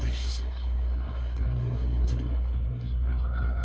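Steady low rumble inside a moving cable-car gondola, with a short rattling burst about a second in, and a single long, wavering call from outside starting near the end.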